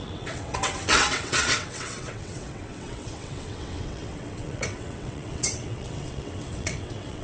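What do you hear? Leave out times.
Metal spoon clinking and scraping against a stainless steel bowl and mixer-grinder jar while scooping dry ground powder. Scattered clinks.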